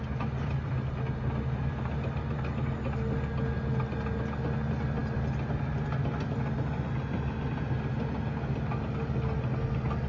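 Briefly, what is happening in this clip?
Caterpillar D6R crawler dozer's diesel engine running steadily as the machine crawls over rocky ground, with a continual clatter of steel tracks and knocking stones over the engine note.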